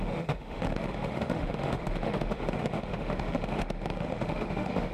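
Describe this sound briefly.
Vintage racing hydroplane's engine running steadily at speed, heard on board, mixed with rushing wind and water noise.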